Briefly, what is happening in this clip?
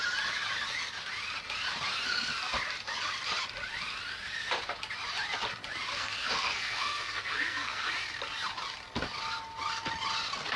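Several Kyosho Mini-Z radio-controlled cars' small electric motors whining, the pitch rising and falling over and over as the cars speed up and slow down, with a few sharp clicks.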